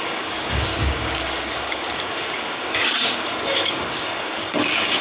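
A metal spoon clinking against a stainless steel cooking pot a few times, with a soft low bump about a second in and a faint steady hiss throughout.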